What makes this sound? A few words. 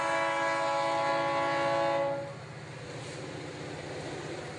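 freight train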